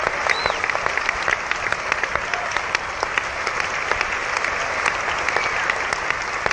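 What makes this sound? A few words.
audience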